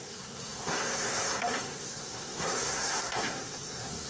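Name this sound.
steam locomotive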